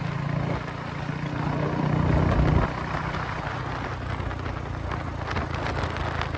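Royal Enfield Bullet 350's single-cylinder engine running while riding. It builds for a couple of seconds, then drops off sharply about three seconds in and runs on steadily.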